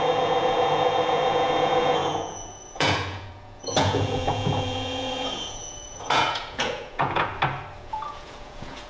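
Nargesa electric tube bender's drive running with a steady whine, then stopping about two and a half seconds in. It is followed by several metal clunks and clanks as the bent steel tube is released from the die and handled.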